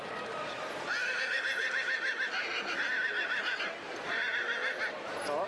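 A horse whinnying: a long, high, quavering whinny starting about a second in, then a shorter one near the end.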